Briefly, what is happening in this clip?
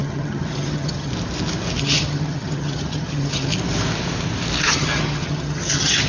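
Boning knife slicing through and peeling away fat on a Kuroge Wagyu beef belly slab: a series of short, sharp slicing and tearing strokes.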